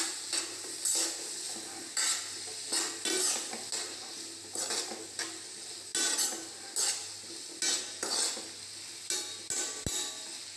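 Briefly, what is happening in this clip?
Food frying and sizzling in a pan while it is stirred.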